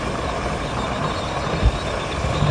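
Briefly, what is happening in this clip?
Ride-on scale model of a K-28 steam locomotive rolling along its track with a riding car, heard from the car: a steady running hiss with the wheels on the rails.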